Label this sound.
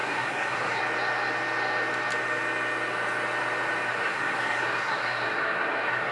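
metal lathe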